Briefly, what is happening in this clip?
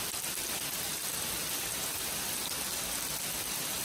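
Steady rain falling on a pond and the surrounding leaves, with a few sharper drops standing out now and then.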